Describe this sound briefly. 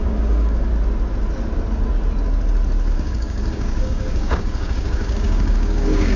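Steady low rumble of a vehicle's engine and tyre noise while driving, heard from inside the cabin.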